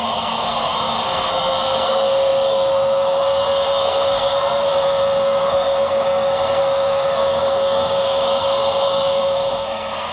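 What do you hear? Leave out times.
Jet airliner engines running, a steady engine noise with a high whine.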